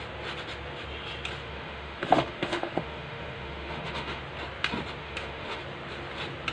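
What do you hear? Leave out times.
Flour being sifted through a handheld wire-mesh sieve and spooned from a stainless steel bowl: soft rubbing and scraping.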